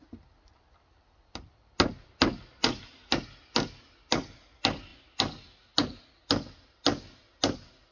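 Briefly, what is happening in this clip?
A hammer nailing a rough slab-wood board.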